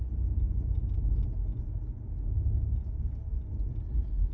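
Steady low rumble of road and engine noise inside a moving van's cabin.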